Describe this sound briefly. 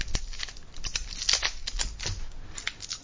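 Plastic shrink-wrap being peeled off a deck of cards and crumpled, in irregular crackles.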